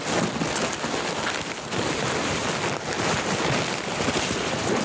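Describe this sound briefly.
Crumpled tissue paper crinkling and rustling right against the microphone, a dense, unbroken crackle, as kittens play in a pit of it.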